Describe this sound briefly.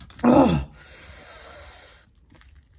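A crispy breaded fried chicken wing flat is torn apart by hand.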